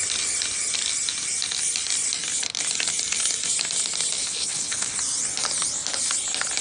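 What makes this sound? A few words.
spray can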